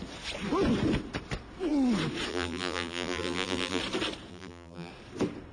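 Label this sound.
scraping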